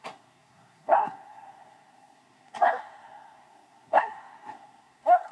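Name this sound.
dog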